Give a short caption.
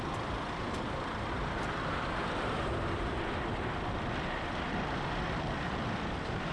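Steady road traffic noise: car and truck engines running and tyres on the road, with a deep continuous rumble.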